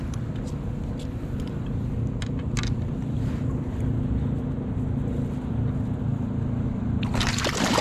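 A steady low hum, like a motor running, with a loud rushing noise over the last second that cuts off suddenly.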